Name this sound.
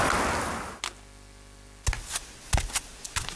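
footsteps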